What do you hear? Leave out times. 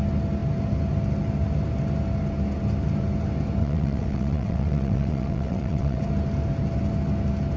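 Cabin noise of a Boeing 787-8 airliner during its climb after takeoff: a steady, deep rush of jet engine and airflow noise with a constant mid-pitched whine running through it.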